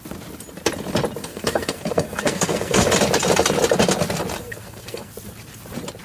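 Dog-drawn poly garden dump cart rattling as it rolls over dry, stubbly ground, mixed with crunching footsteps in dry grass. Rapid dense crackle and clatter, busiest and loudest about three to four seconds in, then thinning out.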